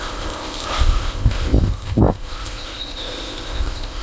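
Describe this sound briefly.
A bicycle being ridden along a bumpy tarmac cycle path, its frame and parts rattling and knocking over the uneven surface, over a steady low rumble. Several sharper knocks stand out.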